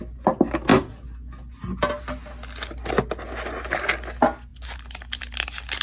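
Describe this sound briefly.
Plastic shrink wrap being torn and crinkled off a metal collector's tin, in long spells of crackling, with several sharp clicks and taps of fingers handling the tin.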